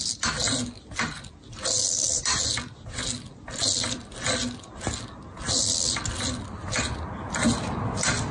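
Top main bearing of an Evinrude E-TEC 90 hp outboard's crankshaft spun by hand again and again, each spin a short hissing whirr, with a few sharp clicks. The bearing is noisy and is suspected to be faulty, the cause of the engine's vibration.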